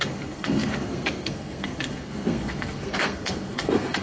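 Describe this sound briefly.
Knife blade scraping the plus and minus terminals of a small battery: faint, irregular scratches and clicks. The scraping cleans the contacts so the solder will take.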